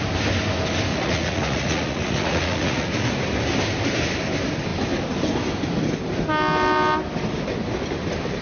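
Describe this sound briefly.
Metre-gauge passenger train running, heard from an open coach window as it crosses a stone viaduct: steady rumble of the wheels with clickety-clack over the rail joints.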